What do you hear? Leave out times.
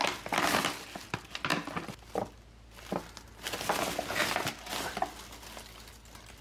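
Plastic bags and packaging rustling and crinkling as items are handled and unpacked, with irregular knocks of things being set down.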